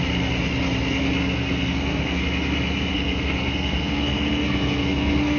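Farm tractor's diesel engine running steadily, heard from inside the cab. Its hum rises slightly in pitch near the end.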